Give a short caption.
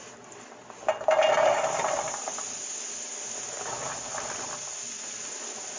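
Freshly cut corn kernels pushed off a cutting board into a hot dry pan.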